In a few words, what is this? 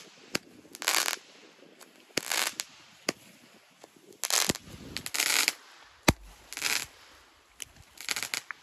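fireworks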